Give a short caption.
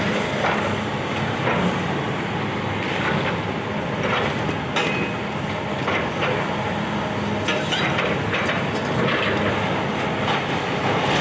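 Excavator demolishing a building: a steady mechanical din with frequent knocks and clattering of broken debris.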